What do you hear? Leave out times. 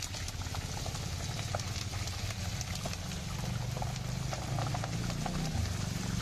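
Green chillies deep-frying in hot oil in a large iron kadai: a steady, dense sizzle and crackle.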